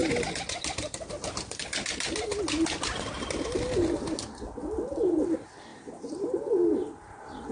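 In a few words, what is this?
pigeon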